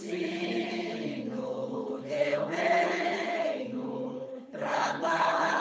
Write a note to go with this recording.
Mass for Sao Sebastian, outside during the night, in the countryside of Minas Gerais (Brasil). A group of 30 people (approx.) praying and singing for the celebration of Sao Sebastian during the night of 18th of January 2019 in the Tangara Community in Minas Gerais (Brasil). Recorded by an Ambeo Smart Headset by Sennheiser, GPS: -20.1160861, -43.7318028